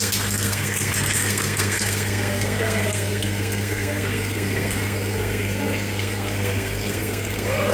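Kitchen hot tap running steadily into a sink, with a steady low hum underneath. No burner ignition is heard: the combi boiler fails to fire on hot-water demand, a fault the engineer puts down to a damaged flow micro switch.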